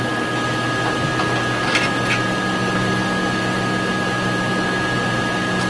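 A few faint clicks of a screwdriver bit turning screws in a power supply's metal case, over a steady electrical hum.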